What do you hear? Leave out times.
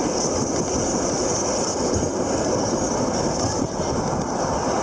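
Train running steadily: continuous wheel and carriage noise heard from on board.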